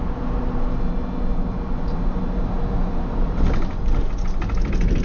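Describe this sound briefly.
Škoda 27Tr trolleybus heard from inside the vehicle: a steady low rumble with a constant electric hum.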